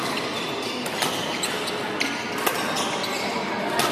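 Badminton rackets striking shuttlecocks on several courts: sharp pops at irregular intervals over a steady background din, echoing in a large sports hall.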